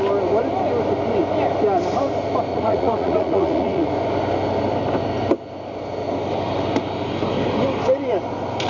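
Indistinct overlapping chatter of several people over a steady low rumble. The sound breaks off abruptly about five and a half seconds in, like a cut in the recording, and the chatter then builds again, with a few sharp clicks near the end.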